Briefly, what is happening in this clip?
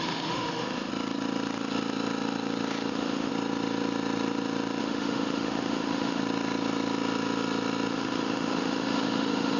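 An 8000 BTU air-conditioner compressor and a two-cylinder wobble-pump piston compressor run together in a steady mechanical hum. The wobble pump feeds the AC compressor's intake at about 25 psi while pressure builds in an air rifle's reservoir.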